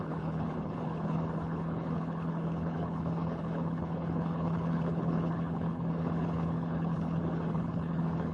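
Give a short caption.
Motorcycle engine running at a steady cruising pitch, heard from on the bike, with a steady rush of wind and road noise.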